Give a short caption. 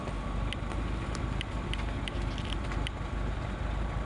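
A vehicle engine idling steadily, under a constant high-pitched tone.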